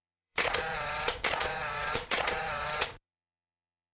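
Camera shutter and motor-wind sound, three times in quick succession: each a sharp shutter click, a short whirr that wavers in pitch, and a closing click.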